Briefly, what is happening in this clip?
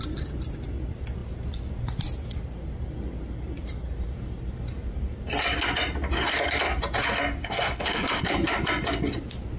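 Small steel parts of a lathe collet chuck being handled: a spring collet and its hex collet nut clicking and scraping together.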